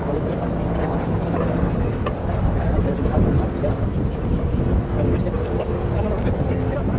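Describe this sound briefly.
Indistinct voices over steady outdoor noise.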